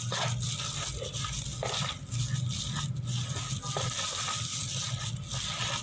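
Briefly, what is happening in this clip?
Plastic spatula scraping and knocking against a metal pan as dry flour and egg are stirred together, in irregular strokes and taps, over a low steady hum.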